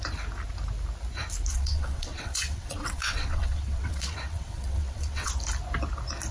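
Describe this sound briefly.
Close-up chewing on chicken feet cooked in coconut milk, with scattered small clicks and crunches from the bony feet.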